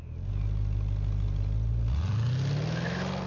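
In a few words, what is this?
car engine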